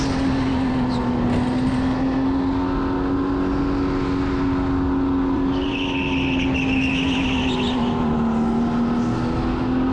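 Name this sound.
go-kart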